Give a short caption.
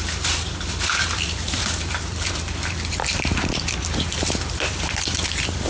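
Thin metallic party-popper streamers crinkling and rustling as a cat bats and paws at them: faint, irregular rustles and light clicks.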